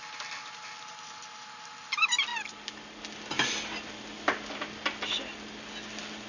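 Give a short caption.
Tortilla de patatas egg mixture frying in a non-stick pan, a steady quiet sizzle.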